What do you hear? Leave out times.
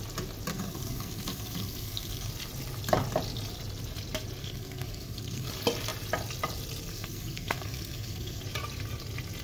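Fish pieces frying in hot oil with onion and garlic in a metal pot, a steady sizzle. Scattered clicks and scrapes of a utensil against the pot as the fish is turned and lifted out.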